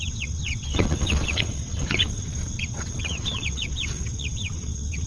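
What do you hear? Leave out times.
Young chickens peeping: many short falling chirps, on and off, over a steady high drone of insects.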